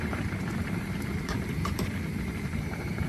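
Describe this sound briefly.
Food cooking on a stovetop: a steady bubbling simmer with a few light clicks of utensils on cookware.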